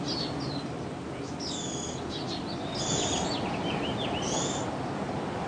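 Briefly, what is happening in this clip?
Goldfinches calling.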